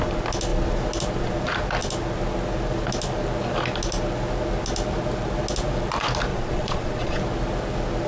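Computer keyboard keys and mouse buttons clicking in scattered short clicks, many in quick pairs, the loudest about six seconds in, as keyboard shortcuts and mouse clicks are entered, over a steady background hum.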